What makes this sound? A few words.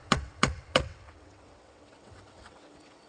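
knocking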